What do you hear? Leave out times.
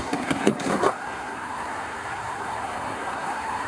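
Split firewood pieces knocking and clattering as they are pulled from the back of a raised dump-truck bed and dropped onto a woodpile, in two bunches of knocks, over the steady running of the truck's engine.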